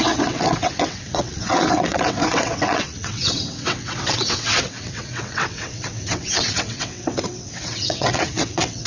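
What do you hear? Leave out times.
A metal spoon scraping and tapping on wet cement mortar and its sheet-metal mould as the surface is smoothed: irregular short scrapes and clicks.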